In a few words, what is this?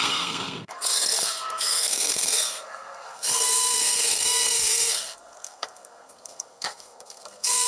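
power drill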